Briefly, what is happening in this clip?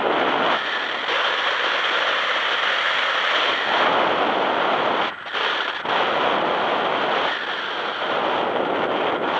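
Wind rushing over the microphone.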